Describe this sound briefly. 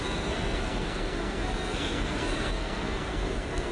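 Subway train passing through the station at speed: a loud, steady rumble of steel wheels on rail, with a few sharp clicks over rail joints.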